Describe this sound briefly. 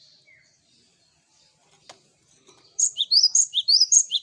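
Great tit singing.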